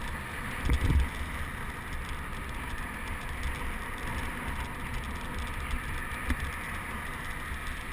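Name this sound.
bicycle ride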